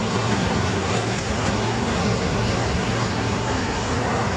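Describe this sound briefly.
John Deere GT262 garden tractor engine running steadily under load while its front blade pushes snow.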